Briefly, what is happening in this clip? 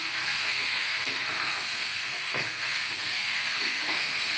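Boiled taro pieces and chopped tomatoes sizzling steadily in hot oil in an iron kadai, stirred with a spatula, with a few faint scrapes of the spatula against the pan.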